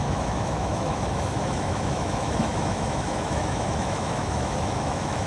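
De Havilland Canada Dash 7 turboprop airliner, its four engines running steadily: a low, even noise that holds the same level and pitch throughout.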